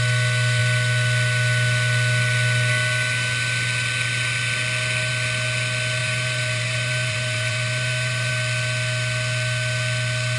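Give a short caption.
CNC router spindle running steadily while a small end mill cuts through a flat sheet, a continuous machine whine with several held tones.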